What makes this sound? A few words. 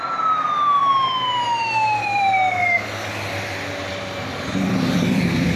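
siren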